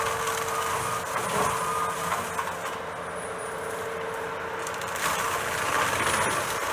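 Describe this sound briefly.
John Deere 331G compact track loader running a forestry mulcher head, grinding pepper trees into mulch. A steady machine whine runs under repeated swells of shredding noise as the drum bites into the wood.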